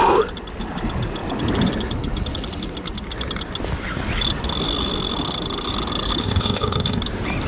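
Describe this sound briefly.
Daiwa Saltiga 8000 spinning reel under load from a hard-running hooked false albacore, clicking rapidly and whirring in runs as the fish takes line against the drag and is reeled back.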